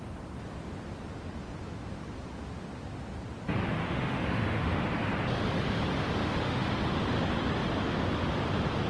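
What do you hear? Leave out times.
Waterfall and rapids: whitewater rushing over rocks as a steady noise.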